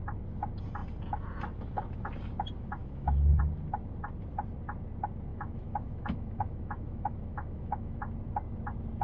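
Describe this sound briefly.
Inside a Scania truck cab, the diesel engine and road make a steady low rumble.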